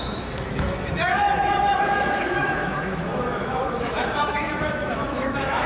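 Voices shouting across a large, echoing gym during a wrestling bout, with a single thump about half a second in from bodies hitting the mat.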